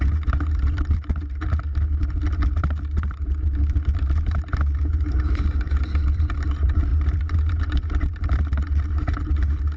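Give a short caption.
Mountain bike rattling and knocking over a rough dirt singletrack at speed, with heavy wind rumble on the GoPro's microphone.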